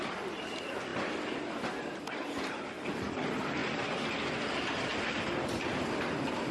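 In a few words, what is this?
train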